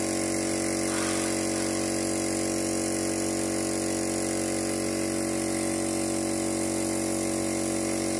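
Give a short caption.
Gravity-feed spray gun hissing as it lays paint on a car bumper.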